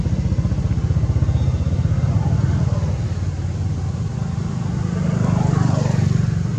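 A motor vehicle engine running nearby, a low pulsing rumble that grows louder about five seconds in.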